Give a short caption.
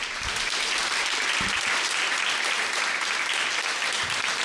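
Audience applauding. The clapping starts abruptly and builds quickly into steady, dense applause.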